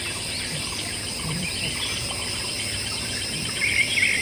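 Insects trilling steadily in several high, unbroken tones, with short bird chirps scattered through. The chirps are most frequent about four seconds in.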